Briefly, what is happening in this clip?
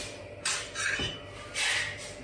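A wooden spoon stirs and scrapes in a stainless-steel pot of simmering rendang.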